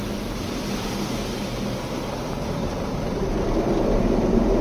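Automatic car wash running over the car, heard from inside the cabin: rotating brushes and water beating on the body and windows make a steady rushing rumble that swells about three and a half seconds in.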